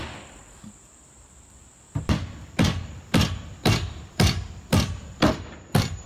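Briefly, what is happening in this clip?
Hand hammer driving roofing nails through asphalt shingles.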